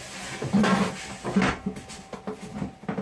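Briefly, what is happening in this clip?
Irregular knocks and clanks of a galvanized sheet-metal duct being handled and fitted on a workbench, with a faint steady hum underneath.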